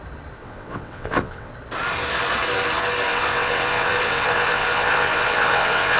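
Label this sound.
power tool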